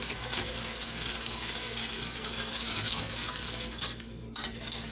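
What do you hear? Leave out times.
Wire whisk beating instant pudding mix and milk in a stainless steel mixing bowl: continuous rapid scraping and clicking of the wires against the metal bowl, the mixture still thin and not yet thickened.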